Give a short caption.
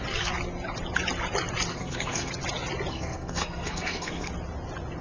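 Shallow water in a small inflatable paddling pool splashing, sloshing and trickling as a toddler moves in it.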